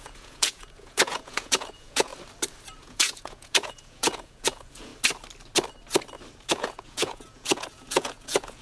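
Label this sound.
chopping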